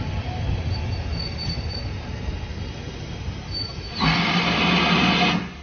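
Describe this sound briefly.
GWR Manor-class 4-6-0 steam locomotive 7822 rumbling slowly alongside the platform, with faint wavering squeals.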